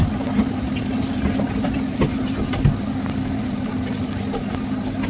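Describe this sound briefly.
Dishes and utensils knocking now and then as they are washed at a kitchen sink, over a steady low hum.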